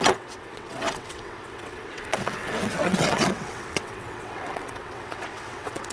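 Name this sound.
impact wrench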